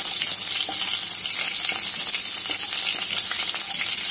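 Mustard seeds and urad dal sizzling in hot oil in a pan, a steady hiss dotted with many small crackles as the seeds begin to splutter.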